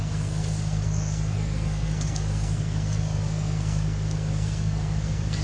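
A steady low motor hum at an even level throughout, with a few faint high chirps on top.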